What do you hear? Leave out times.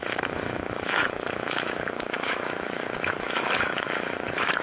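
Small waves slapping and splashing against a camera's waterproof housing at the sea surface: irregular sharp splashes and crackles over a steady hiss.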